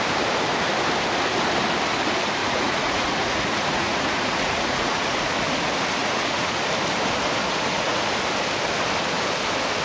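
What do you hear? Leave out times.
Rushing whitewater of a narrow rapids pouring over boulders.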